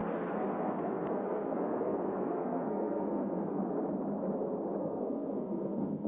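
Sound of a huge explosion: a loud continuous rushing rumble that carries on steadily and slowly thins out, the higher part fading first.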